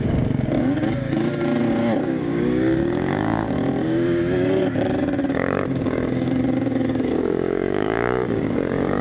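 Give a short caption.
Yamaha YZ85's two-stroke single-cylinder engine running under way, loud. Its pitch holds steady for long stretches and climbs and drops as the throttle is worked.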